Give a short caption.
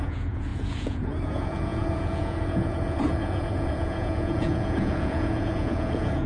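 Electric motor of a 5th-wheel trailer's powered front landing-gear jacks, run from the leveling control panel to lower the nose.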